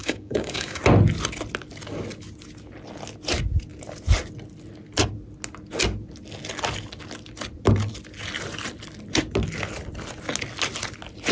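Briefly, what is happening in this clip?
Glossy slime being squeezed, folded and kneaded by hand: sticky squishing with many sharp pops and clicks.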